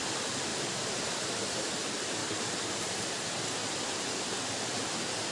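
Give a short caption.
Steady, even rush of a waterfall running strong, falling water heard without a break.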